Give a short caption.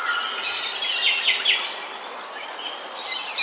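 Small birds chirping and twittering in quick repeated bursts, with a few short clear whistles, over a soft steady hiss.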